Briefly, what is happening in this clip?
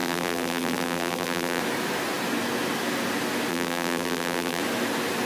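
Steady background hum and rushing noise with a few faint, steady low tones underneath.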